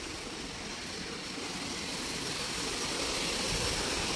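Steady, even hiss of light rain falling.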